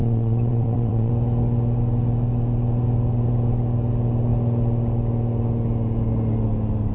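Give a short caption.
Triumph GT6 Mk2's two-litre straight-six engine pulling steadily uphill, heard from inside the car.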